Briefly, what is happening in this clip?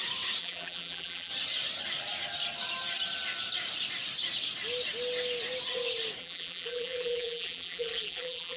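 Steady, dense chorus of many small birds chirping.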